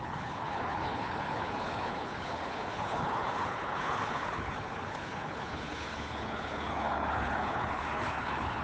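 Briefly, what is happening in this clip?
Boeing 777-300ER's GE90 turbofan engines whining and rushing as the airliner comes in to land and touches down.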